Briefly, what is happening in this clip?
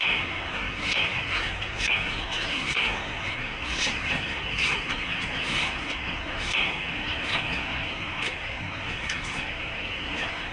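Kitchen knife slicing an onion on a wooden chopping board.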